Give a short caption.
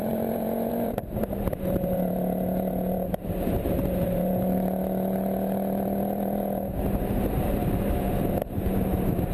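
Exhaust of a Mk2 Ford Focus RS with a turbocharged 2.5-litre five-cylinder, running through a full Milltek exhaust with no silencers and a sports catalyst, heard at the tail while driving.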